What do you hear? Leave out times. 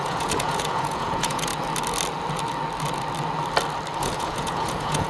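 Road bicycles riding on asphalt, heard from a camera mounted on one of the bikes.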